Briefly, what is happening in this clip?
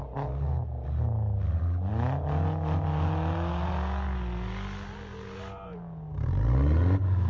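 Toyota Hilux pickup's engine revving hard, its pitch swinging up and down as the truck pushes through deep snow.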